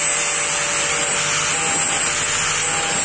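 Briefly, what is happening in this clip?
Electric angle grinder grinding a steel knife blank, with a steady high whine from the disc on the metal. The motor's tone wavers and dips slightly as the disc is pressed into the work.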